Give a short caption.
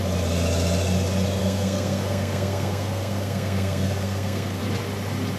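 Bulldozer's diesel engine running steadily under load as the blade pushes a pile of earth.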